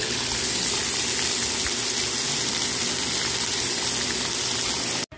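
Beef steak pieces, onions and green chillies frying on a large flat tawa griddle: a steady sizzle that cuts off suddenly near the end.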